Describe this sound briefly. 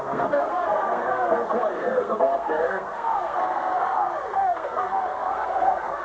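Football crowd in the stands yelling and cheering during a play, many voices overlapping at once, with a muffled, dull sound.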